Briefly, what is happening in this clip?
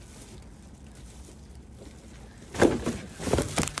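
Plastic wheeled garbage and recycling bins being handled: lids knocking open and shut and the contents rummaged through. A string of sharp knocks and thuds.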